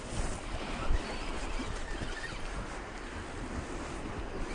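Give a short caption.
Waves washing up and draining back over a shingle beach.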